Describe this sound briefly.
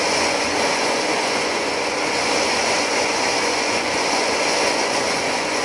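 Motorcycle cruising steadily on a paved highway: a continuous rush of wind over the camera mixed with engine and tyre noise.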